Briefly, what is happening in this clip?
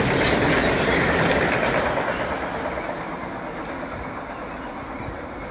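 Freight train of covered sliding-wall wagons running past close by, a loud steady rumble and rattle of wheels on rails.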